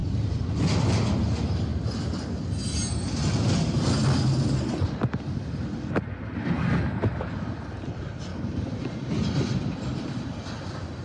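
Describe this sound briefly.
Double-stack intermodal freight cars rolling past at close range: steel wheels rumbling and clacking on the rail, with brief high-pitched wheel squeals several times.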